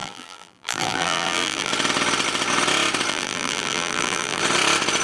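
Small two-stroke engine of a kids' petrol dirt bike, pull-started from cold: it catches about a second in, revs up, then runs at high throttle with a loud, steady buzz.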